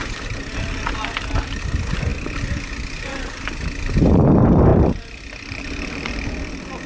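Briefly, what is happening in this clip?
Mountain bike rolling down a dirt trail, with steady tyre noise and rattle over roots and rocks.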